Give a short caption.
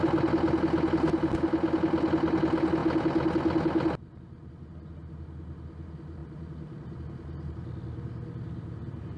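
VAMTAC military vehicle's diesel engine idling with an even throb.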